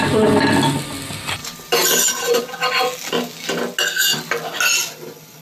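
A spatula scraping the bottom of a non-stick frying pan and knocking against a stainless steel plate as fried fritters are lifted out. A sharp clank right at the start is the loudest sound, followed by a few scattered scrapes and clinks.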